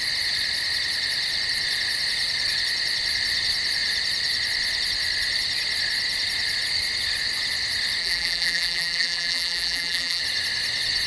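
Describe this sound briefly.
Steady night chorus of crickets and other insects, with a fast pulsing trill high above a constant shrill hum.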